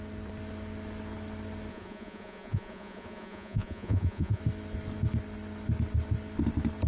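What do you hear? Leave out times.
Computer keyboard typing and mouse clicks, picked up as dull low knocks: a few single ones.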